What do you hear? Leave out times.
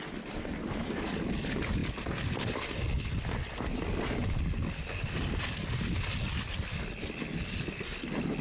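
Wind buffeting the microphone: an uneven low rumble, with scattered knocks and rustles.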